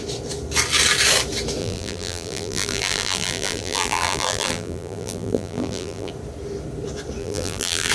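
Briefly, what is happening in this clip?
Paper container being torn and peeled away from a packed block of cornstarch, heard as four bouts of rustling, scraping and tearing.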